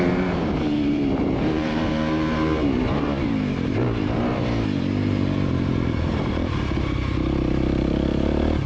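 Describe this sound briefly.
Dirt bike engine ridden hard around a motocross track, revving up and dropping back again and again as the rider accelerates, shifts and backs off for turns.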